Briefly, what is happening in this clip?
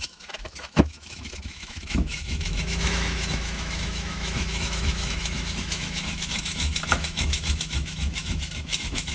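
A screwdriver tip scraping baked-on grime off a Yamaha RXS 115's aluminium engine casing in irregular rasping strokes, with sharp little clicks of metal on metal.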